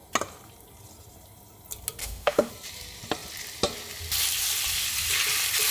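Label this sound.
frying food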